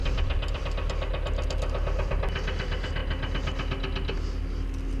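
Spinning fishing reel being cranked, a rapid even clicking that stops about four seconds in, over a steady low rumble of wind on the microphone.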